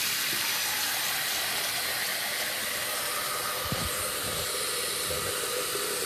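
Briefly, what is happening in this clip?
Water tap running full into a tub, a steady gushing splash.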